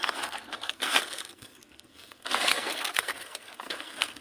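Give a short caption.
Dry palmyra palm fronds rustling and crunching in several irregular bursts as they are handled and piled onto the fire.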